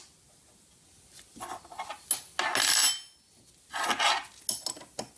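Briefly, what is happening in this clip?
Metal spanner clinking on the nuts and steel arms of a brake lathe cutting head while the pivot-arm nuts are given their final tension: a string of sharp metallic clicks.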